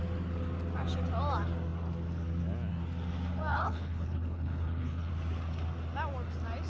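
A steady, unbroken low engine drone, with short snatches of voices over it.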